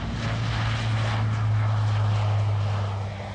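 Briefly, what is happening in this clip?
C-130J Hercules' four Rolls-Royce AE 2100 turboprops at take-off power: a loud, steady low propeller drone as the aircraft lifts off and climbs past.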